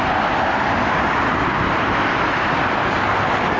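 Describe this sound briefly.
Airbus A320-214's CFM56-5B turbofan engines running at idle thrust as the airliner taxis and turns onto the runway: a steady, even rushing hum.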